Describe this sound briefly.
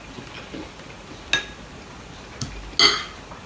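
Metal spoon and fork clinking against a ceramic dinner plate while eating: about five sharp clinks with short ringing.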